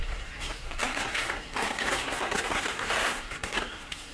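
Dense, irregular crackling and clicking of a transmission wiring harness and its plastic connectors being handled as the harness is fitted.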